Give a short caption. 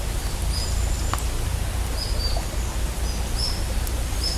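Shallow stream flowing gently over gravel, a soft steady wash, with small birds chirping high and often throughout.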